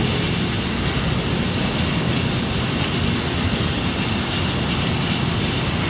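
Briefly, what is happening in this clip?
Container freight train's wagons rolling past, a steady noise of steel wheels on the rails.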